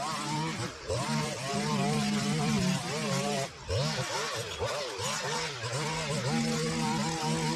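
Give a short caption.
Petrol line trimmer running at cutting speed along a fence line, its engine note wavering as the throttle is worked.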